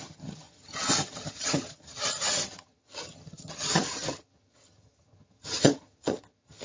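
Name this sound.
snow shovel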